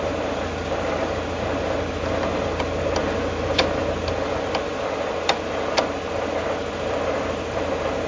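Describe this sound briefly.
Steel brake drum clinking against the wheel studs and hub as it is worked onto the tractor's axle: a few short, sharp metal clicks over a steady mechanical hum.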